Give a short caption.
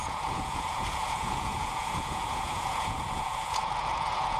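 Road bike rolling at speed on asphalt, heard through a bike-mounted camera: steady tyre and wind noise with a constant hum and a rumble of road vibration through the mount.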